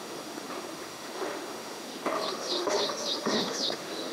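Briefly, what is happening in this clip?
A small songbird singing.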